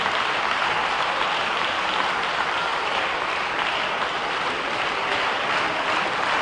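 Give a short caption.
Large audience applauding, a steady even clapping.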